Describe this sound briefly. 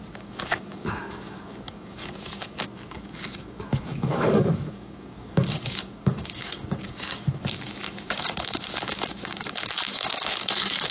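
Foil wrapper of a basketball trading-card pack being torn open and crinkled by hand.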